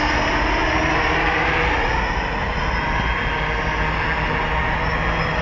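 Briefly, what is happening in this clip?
A 3D-printed tricopter's three electric motors and propellers buzzing in flight.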